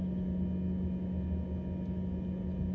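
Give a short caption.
Cabin sound of an Embraer ERJ-145's rear-mounted Rolls-Royce AE 3007 turbofans running at low power as the jet taxis, a steady hum over rumble.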